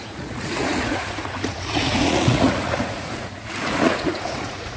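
Small lake waves lapping against a rocky, pebbly shore, the wash swelling and fading every second or two.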